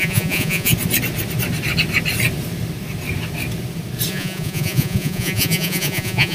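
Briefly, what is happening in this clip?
Pencil scratching on paper in quick back-and-forth strokes as a stripe is shaded in; faint.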